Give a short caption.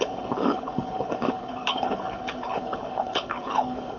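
Crunching bites into a large whole dill pickle and chewing it, with wet crackly crunches.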